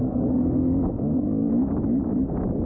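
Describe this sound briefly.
Dirt bike engine heard from on board, rising and falling in pitch again and again as it is ridden along the trail.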